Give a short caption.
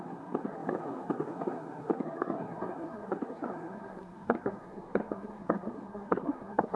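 Fireworks display.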